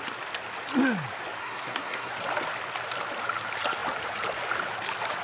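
Shallow river running steadily over gravel, with scattered small clicks of stones on a shovel blade as river gravel is scooped and stirred under the water. A short falling voice sound comes about a second in.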